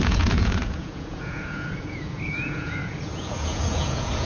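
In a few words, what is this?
rain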